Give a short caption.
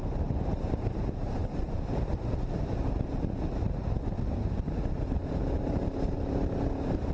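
KTM 690 Enduro R single-cylinder motorcycle engine running under way.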